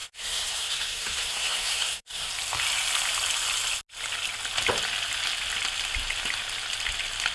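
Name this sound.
frying meat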